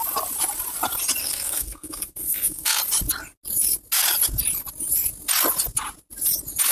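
CNC plasma torch cutting 10 mm mild steel plate, the sound played back at ten times speed. A steady hiss for about two seconds, then short separate hissing bursts about once a second with quiet gaps between them.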